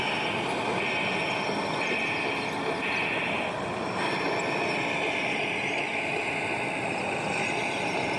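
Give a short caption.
Radio-controlled Liebherr 634 crawler loader model driving.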